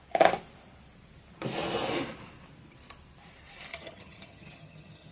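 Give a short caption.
Flower stems being handled and pushed into a vase.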